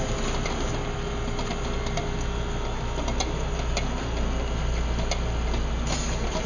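Commercial planetary mixer running steadily, its motor giving a low, even hum as the beater creams butter and sugar in the steel bowl, with a few light clicks.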